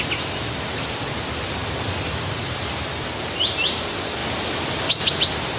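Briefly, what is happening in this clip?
Steady rushing of wind through tree foliage, with small birds chirping over it.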